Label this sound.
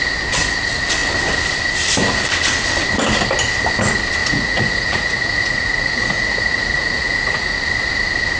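sponge stick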